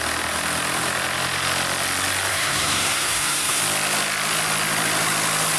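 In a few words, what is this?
light aircraft engine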